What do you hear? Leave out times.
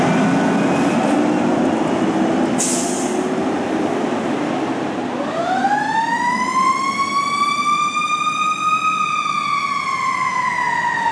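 Fire engine's bell rung in two runs of rapid, evenly spaced strokes over the engine's running rumble.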